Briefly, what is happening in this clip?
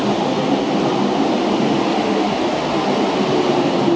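Metro-Cammell-built MTR electric train moving alongside the platform, a steady rumble of its running gear.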